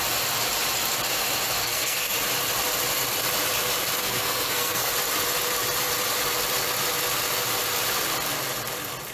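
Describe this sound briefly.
Model GP9 diesel locomotive's onboard sound system playing a steady diesel-engine idle.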